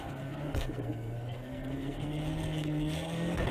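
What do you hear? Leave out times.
Car engine running, heard from inside the cabin through a dashcam, its pitch climbing gradually as the car speeds up, with three sharp clicks along the way.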